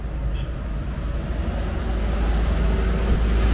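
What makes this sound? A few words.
road traffic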